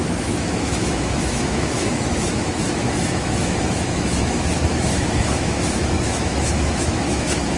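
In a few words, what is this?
deshedding tool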